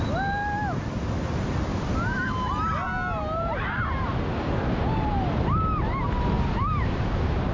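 Whitewater rapids rushing around an inflatable raft, with wind buffeting the microphone. Several voices in the raft shout and whoop, in short held calls, a few times through the run.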